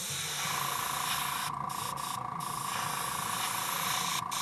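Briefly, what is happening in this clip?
Gravity-feed airbrush spraying opaque black base-coat paint.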